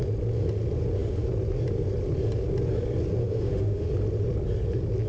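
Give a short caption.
Steady low rumble of road vibration and wind buffeting picked up by a camera mounted on a road bike's handlebars during a slow uphill climb.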